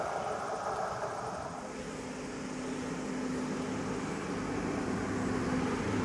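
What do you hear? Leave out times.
NZ EF class electric locomotive and Overlander passenger carriages passing on a curve.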